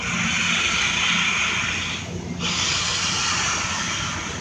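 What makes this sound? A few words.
steam locomotive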